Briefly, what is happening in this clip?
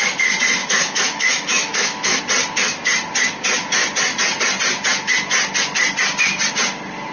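Swarf being cleared by hand from a freshly machined aluminium part inside a CNC mill's enclosure.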